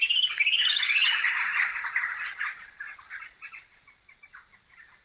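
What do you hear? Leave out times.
Songbirds chirping and singing: quick chirps and trills in runs, broken by short pauses.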